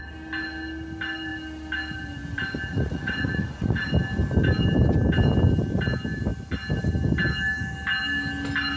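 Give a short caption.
Long Island Rail Road C3 bi-level commuter train, cab car leading, rolling into the station and past with a heavy rumble that grows as it comes close.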